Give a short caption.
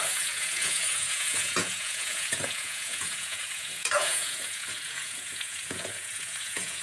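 Vegetables sizzling in a black wok over a wood fire as a metal ladle stirs them, scraping and knocking against the pan.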